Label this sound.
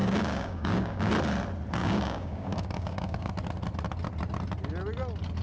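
car engine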